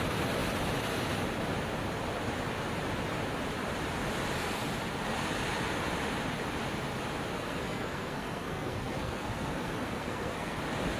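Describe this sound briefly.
Ocean surf breaking and foaming over a rocky shore.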